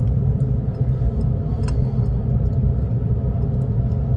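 A few faint metallic ticks of jewellery pliers and a small metal jump ring being handled, over a steady low room hum.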